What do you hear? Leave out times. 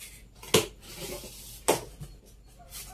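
Scissors cutting through corrugated cardboard in a run of irregular snips.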